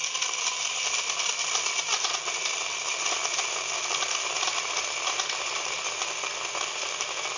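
BlendJet cordless, battery-powered portable blender running, blending a fruit smoothie with added ice to thicken it. It starts suddenly and runs loud and steady, with many fine clicks of ice through it.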